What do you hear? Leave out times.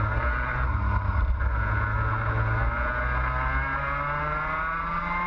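Racing kart's two-stroke engine, heard close from the kart itself.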